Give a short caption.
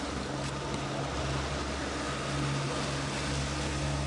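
Triple outboard motors on a Protector rigid-inflatable boat running under way with a steady low drone as the boat moves off, over the hiss of water churning in its wake.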